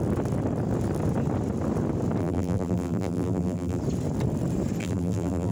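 Wind buffeting the microphone of a phone carried on a moving bicycle: a constant low rumble.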